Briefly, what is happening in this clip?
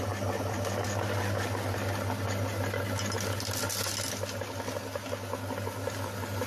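Electric meat grinder's motor running with a steady hum while it grinds M&M candies.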